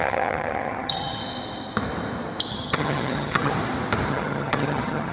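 Basketball bouncing on a hardwood court, about seven irregular bounces, with sneaker squeaks on the floor in a gym hall.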